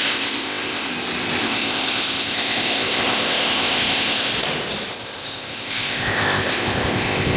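Manual beer keg washer spraying inside its two clear washing chambers: a loud, steady hiss of water jets. It dips briefly a little past four and a half seconds in, then picks up again.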